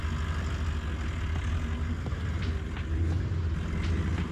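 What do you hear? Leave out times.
Toyota LandCruiser 70-series engine pulling at low speed as the four-wheel drive climbs a wet off-road track, growing louder through the climb. Occasional knocks sound over the engine.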